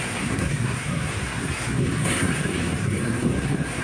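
Steady engine rumble, with a low, uneven churning and no clear pitch.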